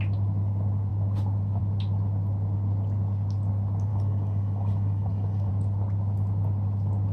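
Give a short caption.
Samosas deep-frying in hot oil, the oil bubbling with scattered faint pops and crackles over a steady low hum.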